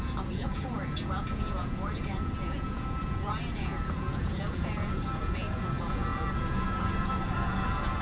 Recording of a landing in Alicante. Ryanair flight from Krakow.
Recorded with Soundman OKM on Zoom H2n.
2 November 2016, 23:57